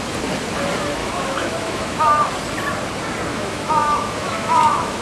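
Animal calls: short, arched calls repeated in runs of two or three, about half a second apart, over a low murmur of voices.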